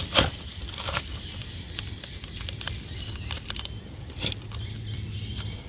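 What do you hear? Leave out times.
Crackling and tearing from handling the opened stingless bee hive.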